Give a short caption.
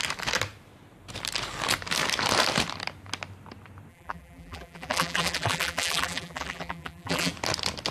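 Clear plastic bag around a craft kit crinkling as it is handled and turned over. The rustling comes in several bursts with short pauses between.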